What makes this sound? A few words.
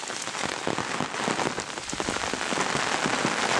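rain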